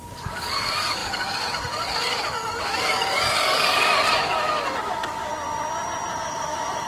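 Electric motor and gearbox of a Tamiya High Lift Hilux RC truck whining as it crawls over rough ground. The pitch wavers with the load, is loudest near the middle, then settles to a steadier whine. A sharp knock comes near the end.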